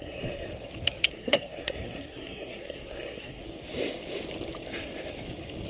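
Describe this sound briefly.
Mountain bike rolling over a dirt and stony trail: tyre noise and the bike rattling.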